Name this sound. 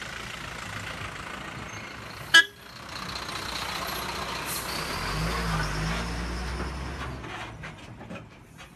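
vehicle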